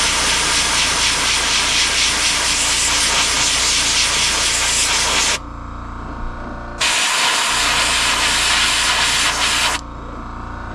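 Gravity-feed airbrush spraying paint: a loud, steady hiss of compressed air held for about six seconds, cut off for a second and a half, then held again for about three seconds. A fainter steady hum carries on in the gaps.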